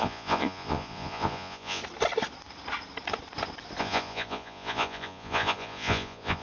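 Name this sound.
hand tools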